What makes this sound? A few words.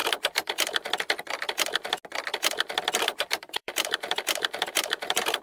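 clicking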